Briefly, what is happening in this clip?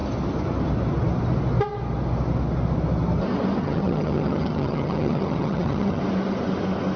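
Heavy traffic of buses and trucks, with engines running in a steady drone and a vehicle horn sounding.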